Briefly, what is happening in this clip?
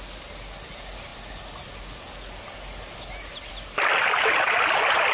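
Wild bird calls in a spliced sequence of nature recordings: short sharp chirps and quick sweeping notes.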